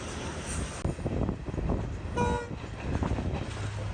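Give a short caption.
Sri Lanka Railways passenger trains running past close by: a steady rail rumble with the clickety-clack of wheels over rail joints, changing abruptly a few times between clips.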